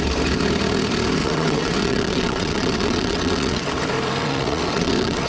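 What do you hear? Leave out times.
Electric drill motor running under load, boring a hole through wooden wall framing for electrical wire.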